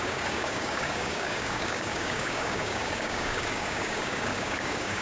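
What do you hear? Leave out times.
Gorge stream tumbling over rocks and small cascades and waterfalls: a steady rush of water.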